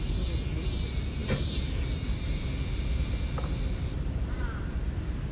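Outdoor ambience: a steady low rumble with faint insect and bird chirps, and a couple of faint clicks about one and three seconds in.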